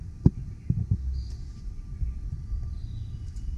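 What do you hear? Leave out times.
Handling noise on a handheld recording device: a low rumble with a few sharp knocks.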